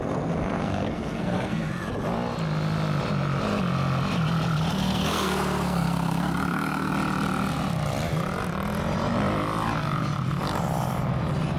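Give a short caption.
Sport ATV's single-cylinder engine revving hard and backing off again and again as it is ridden over a motocross track, its pitch rising and falling with each burst of throttle.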